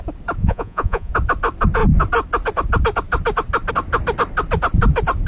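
Chukar partridge calling a rapid run of clucks, about six or seven a second, sparse at first and then steady until near the end.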